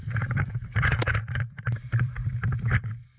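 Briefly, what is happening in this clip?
Close rustling and knocking of movement against the microphone over a steady low hum.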